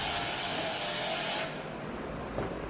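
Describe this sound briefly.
Steady rush of street traffic noise, with a couple of short knocks as a metal door handle is pressed and the door opened.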